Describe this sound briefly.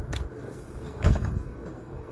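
Cardboard toy boxes being handled and set down on a wooden dresser: scattered light knocks and rustles.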